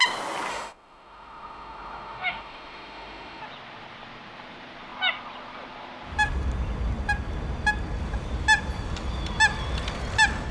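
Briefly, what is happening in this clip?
Coots calling.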